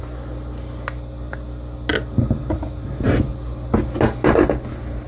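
Hand-handling noises: scattered small clicks, taps and rustles of a plastic coin capsule, its box and a paper certificate being taken out and handled, with a cluster of louder knocks about four and a half seconds in.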